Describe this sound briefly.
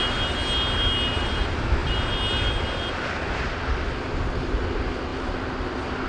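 A convoy of farm tractors driving past, their diesel engines making a steady, continuous drone.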